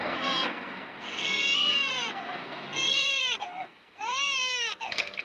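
An infant crying in about five separate high-pitched wails, each under a second long, rising and then falling in pitch.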